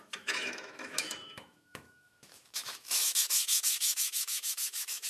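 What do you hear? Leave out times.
Hand-sanding the flat of a steel cleaver blade, cut from a lawnmower blade and clamped in a bench vise, with sandpaper in rapid back-and-forth strokes.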